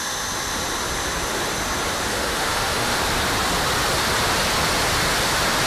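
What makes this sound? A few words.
ducted fan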